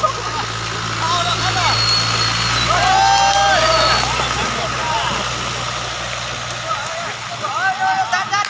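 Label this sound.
vehicle engine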